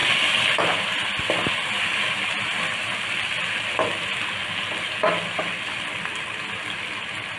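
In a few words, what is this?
frying food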